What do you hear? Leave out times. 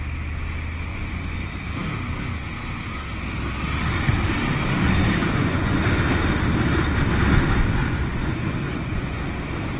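Wind rushing over a helmet-mounted camera's microphone, with the Honda VFR800's V4 engine running underneath as the motorcycle rides through slow traffic.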